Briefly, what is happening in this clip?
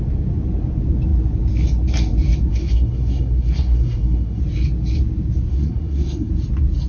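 A comb raked repeatedly through a thick afro wig.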